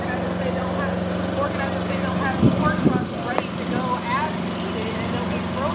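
Steady low hum of idling diesel semi-trucks, with a couple of thumps about halfway through.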